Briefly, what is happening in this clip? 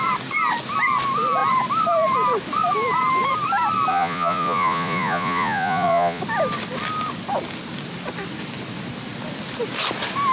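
Brittany puppies whining, many short high-pitched rising-and-falling whines overlapping one another, with a couple of brief lulls.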